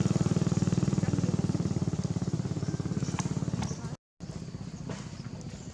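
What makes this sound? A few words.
engine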